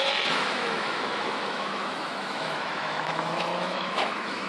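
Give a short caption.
2001 Audi S4's 2.7-litre twin-turbo V6 accelerating away.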